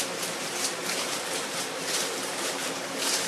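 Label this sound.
paper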